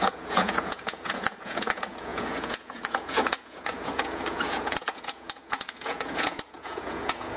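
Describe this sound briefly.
Scissors cutting around a plastic two-liter soda bottle: a long, irregular run of short, sharp snips and crackles of the thin plastic.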